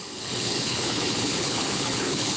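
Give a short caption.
Slow traffic on a steep wet downhill bend: heavy diesel trucks running close by, mixed with passing motorcycles and cars, as a steady rumble.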